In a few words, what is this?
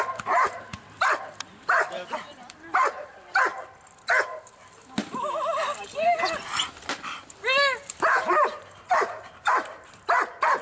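dog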